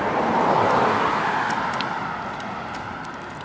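A road vehicle passing by: a swell of tyre and road noise that peaks about a second in and slowly fades away.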